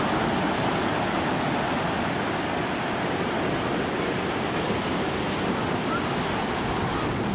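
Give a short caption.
Ocean surf breaking and washing up the beach: a steady, even rush of waves.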